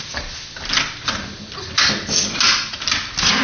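Clicks and knocks of an interior door being handled, the knob turned and the latch worked, about seven sharp taps spread over the few seconds. A short rising whine comes in near the end.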